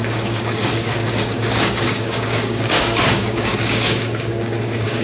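Plastic shipping bag crinkling and rustling as it is handled and opened, with sharper crackles about one and a half and two and a half seconds in, over a steady low hum.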